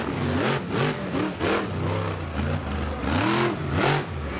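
A monster truck's roughly 1,500-horsepower engine revved hard again and again, the pitch swinging up and down about twice a second as the driver blips the throttle.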